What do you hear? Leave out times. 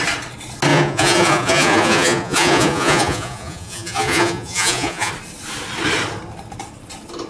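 A computer power supply unit being fitted into the back of a sheet-metal PC case: repeated metal knocks, clanks and scraping as it is pushed and shifted into place.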